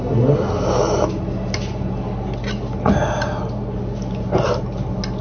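A person slurping soup from a bowl: three noisy sips, the first the longest.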